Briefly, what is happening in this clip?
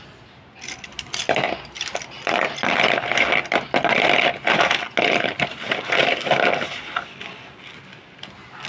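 Slate pencils clicking and clinking against one another as they are handled and rubbed together.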